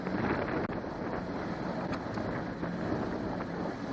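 Johnson 90 hp V4 outboard motor running steadily under way, with wind buffeting the microphone and water rushing past the hull.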